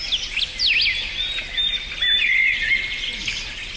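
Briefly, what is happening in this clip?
House sparrows chirping busily in a steady stream of short, high chirps.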